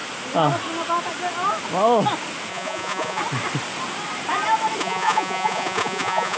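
Waterfall pouring over a rock face into a pool: a steady rush of falling water.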